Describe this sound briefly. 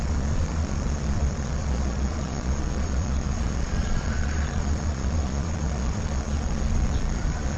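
Steady, unbroken high-pitched trilling of crickets, over a constant low background rumble.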